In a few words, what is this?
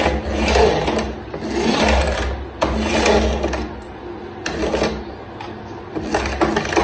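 RC toy motor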